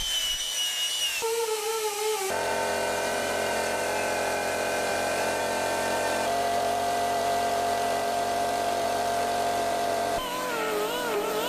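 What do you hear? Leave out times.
Power tools polishing a two-stroke dirt bike's exhaust pipe: a cordless angle grinder with a polishing wheel and a pneumatic die grinder, each giving a steady high whine against the metal.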